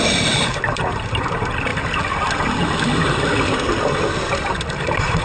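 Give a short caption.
Scuba diver breathing through a regulator, heard underwater through a camera's waterproof housing.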